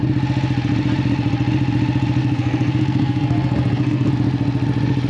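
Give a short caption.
Ducati sportbike engine idling steadily.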